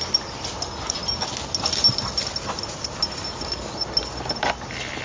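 Dogs running through long grass: light rustling and soft pawfalls, with a sharp click near the end and a faint steady high-pitched tone behind.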